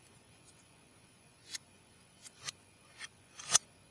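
Plastic Lego Technic parts clicking as they are pressed and snapped together by hand: a handful of sharp clicks in the second half, the loudest near the end.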